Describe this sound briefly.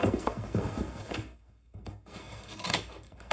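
Scissors cutting into a taped cardboard shipping box, with scraping and rustling of the cardboard.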